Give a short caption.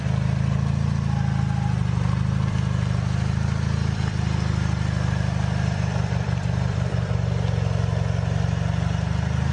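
Engines of modified off-road riding lawn mowers running as they crawl over logs and rough trail, with wavering engine pitch.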